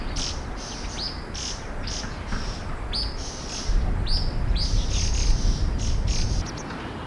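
Small birds chirping: a series of short, high chirps that each drop in pitch, about two a second. A low rumble joins in from about four seconds in and stops shortly before the end.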